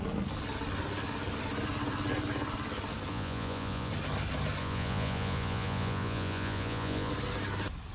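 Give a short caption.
Pressure washer running, its motor humming steadily under the hiss of the water jet blasting dirt off an inflatable dinghy's hull.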